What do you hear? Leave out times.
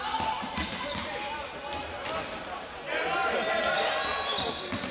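Indoor ultimate frisbee game: players calling and shouting to each other across an echoing sports hall, with running feet thudding on the wooden court floor.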